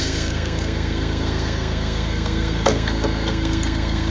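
Boat motor running steadily at trolling speed, a low even hum, with a brief sharp sound about three seconds in.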